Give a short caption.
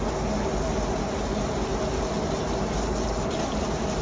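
Water jet from a hose spraying and splashing against the steel walls inside an oily water separator housing, over a steady machinery hum.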